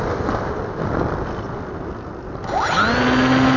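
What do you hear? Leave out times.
Wind rushing over the onboard microphone of an FPV model plane in flight with the motor quiet.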